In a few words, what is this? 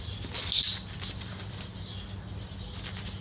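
click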